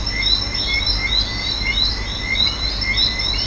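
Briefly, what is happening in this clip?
Chorus of animal chirps.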